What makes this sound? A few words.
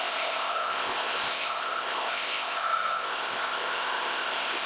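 hair dryer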